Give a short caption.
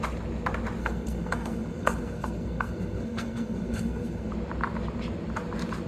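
Hard plastic lids and pegs of a dog treat puzzle clicking and clattering irregularly as a Scottish terrier noses at them.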